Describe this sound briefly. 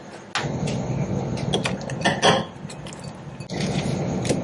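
Metal spoon scraping and clinking against a baking pan and a glass bowl while apple crisp is scooped out.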